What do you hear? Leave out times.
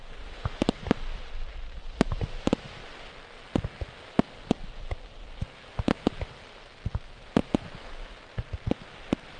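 Aerial fireworks bursting: an irregular run of sharp bangs over a constant crackling hiss.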